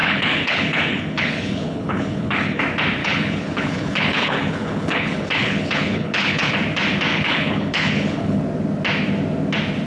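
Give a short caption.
Chalk writing on a blackboard: irregular clusters of sharp taps and short scratchy strokes as symbols are written, with brief pauses between groups.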